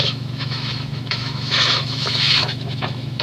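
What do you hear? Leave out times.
Paper rustling and being handled: pages of a spiral notebook moving, with scattered light clicks and taps.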